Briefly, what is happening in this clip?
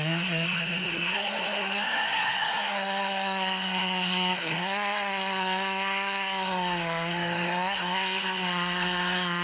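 Husqvarna 572XP two-stroke chainsaw running at full revs and cutting through the trunk of an uprooted tree. The engine note holds steady, dipping briefly several times as the chain bites into the wood.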